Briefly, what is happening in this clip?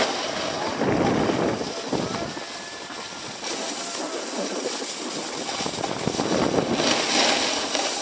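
Snowboard sliding and carving over snow.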